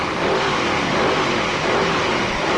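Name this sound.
motorcycle engine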